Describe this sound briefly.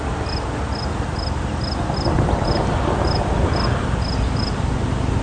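Low, steady rumble of Norfolk Southern diesel locomotives.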